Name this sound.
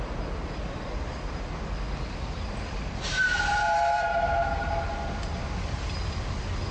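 steam locomotive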